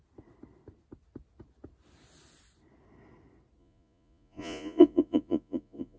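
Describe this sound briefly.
A dog's breathing.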